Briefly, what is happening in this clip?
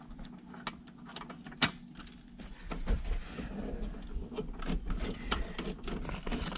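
Irregular metallic clinks, clanks and rattles as a Kubota tractor's three-point hitch is unhooked by hand: the top link and its pins are worked loose, and chains and hitch parts knock together.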